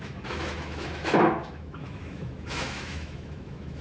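Objects being handled: a single knock about a second in, with a few faint rustles around it.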